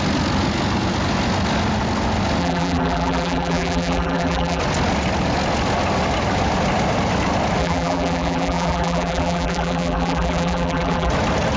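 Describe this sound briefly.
Antique engine running steadily with a dense, even beat.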